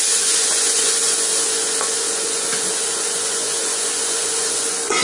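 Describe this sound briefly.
Meat pieces sizzling as they fry in a wok.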